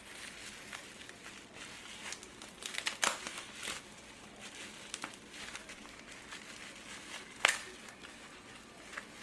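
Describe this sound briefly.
Bubble wrap crinkling and rustling as it is handled and unwrapped, with scattered sharp clicks and snaps.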